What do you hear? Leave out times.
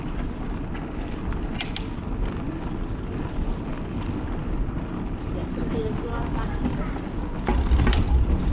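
Bicycle rolling over cobblestone paving.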